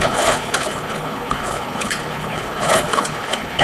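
A handheld adhesive tape runner pressed and drawn across cardstock, with brief rustles of paper and scattered light clicks, and a sharper click near the end.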